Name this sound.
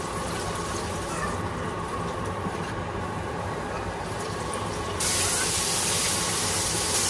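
frying food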